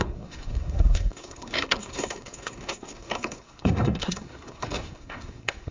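Keys jangling and clicking while a door with an iron lever handle is unlocked and worked, with a low thump about four seconds in.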